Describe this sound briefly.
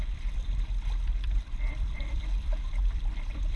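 Wind buffeting the microphone with a steady low rumble, over water rushing and gurgling along a Hobie 16 catamaran's hull as it sails.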